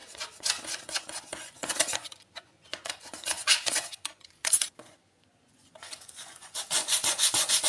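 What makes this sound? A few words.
knife scraping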